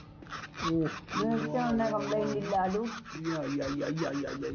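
Leather bifold wallet handled close to the microphone: fingers rubbing and scraping over the leather and through its card slots in a run of short, scratchy strokes. A person's voice sounds underneath from about a second in.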